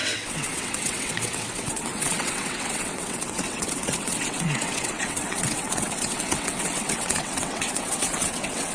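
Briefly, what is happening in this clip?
Outdoor ambience of falling wet snow settling on leaves and ground: a steady soft hiss with fine, quick ticking throughout.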